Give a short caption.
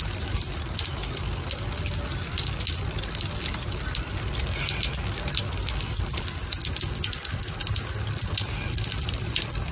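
Wood campfire crackling: irregular sharp pops and snaps over a low, steady rumble of burning.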